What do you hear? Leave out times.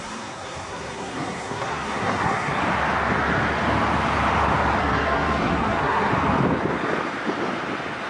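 Diesel freight locomotive's engine running with a steady low throb, with freight cars rolling by on the rails.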